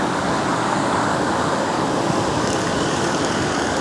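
Steady, even background rush with no distinct sounds standing out.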